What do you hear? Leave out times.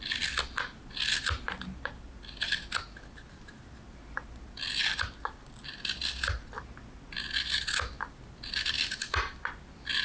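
Hook knife scooping shavings out of a wooden spoon bowl.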